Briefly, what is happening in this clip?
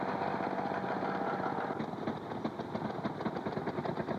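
Railroad motor cars' small two-stroke engines running with a rapid, continuous popping exhaust as the cars pull away along the track.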